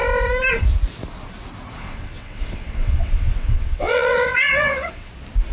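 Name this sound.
cat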